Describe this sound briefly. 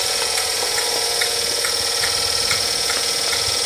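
Stationary ScotRail Class 334 electric multiple unit humming at the platform: a steady electrical whine of several tones.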